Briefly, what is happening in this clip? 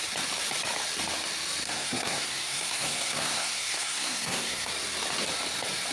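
Dehusked coconuts knocking and clattering as they are tossed and sorted by hand, many short sharp knocks over a steady hiss.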